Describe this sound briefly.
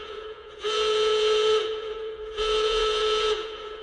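Emergency alert system (EAS) alarm tone.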